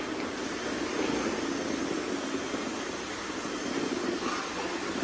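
Several robot vacuums running at once, sweeping confetti off a concrete floor: a steady hum of suction fans and brush motors.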